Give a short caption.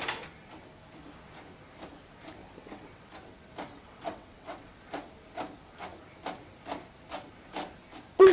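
Inkjet printer printing.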